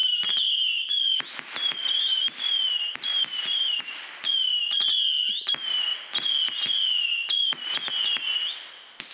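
Consumer fireworks firing a rapid volley of small whistling rockets: loud, overlapping shrill whistles that waver in pitch, with sharp cracks in between, for about nine seconds, then a few last pops near the end.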